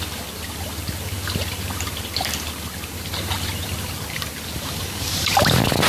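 Shallow water at a reedy shore, faint and quiet with scattered small clicks, then a short, louder splash in the water about five and a half seconds in.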